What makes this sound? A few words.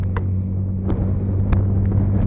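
car engine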